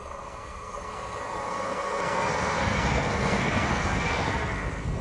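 East Midlands Railway Regional diesel multiple unit approaching and passing close by on the track. Its noise grows over about the first three seconds, then holds loud as the carriages go past.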